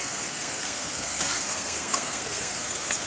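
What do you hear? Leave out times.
Heavy rain falling, a steady loud hiss.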